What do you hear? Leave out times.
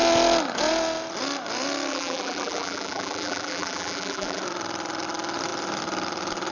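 Miniature hand-built Schillings V8 engine in a model drag car running steadily.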